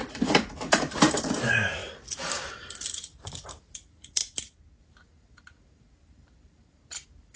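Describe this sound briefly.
Sharp metal clicks and taps of a hand tool working at the pocket-clip fastener of a WE Knife Arsenal folding knife.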